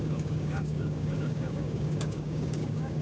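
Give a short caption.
Jet engines of an Embraer 195 airliner running steadily, heard from inside the cabin as a constant low hum with no spool-up. Faint passenger voices sound in the background.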